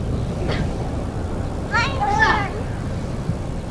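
A child's high-pitched squeal, a short cry of two quick gliding bursts about two seconds in, over faint steady background noise.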